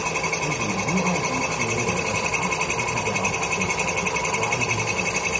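Shop machinery running steadily: a constant hum with several high whining tones and a fast, even pulsing.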